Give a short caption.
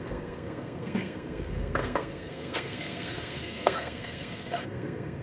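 Food frying in hot fat: a steady sizzle with sharp crackles and pops.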